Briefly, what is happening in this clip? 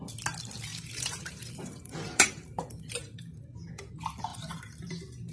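Water poured from a glass into a metal pot of rice.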